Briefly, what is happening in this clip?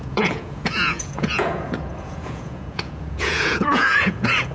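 A man coughing and clearing his throat in a string of short bursts.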